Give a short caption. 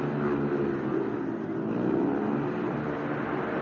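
Several speedway motorcycles racing, their single-cylinder 500 cc methanol engines running hard together in a dense, buzzing drone.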